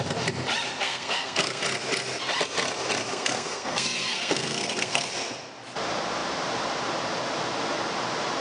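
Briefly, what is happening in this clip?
Pneumatic brad nailer firing brads into birch plywood box panels.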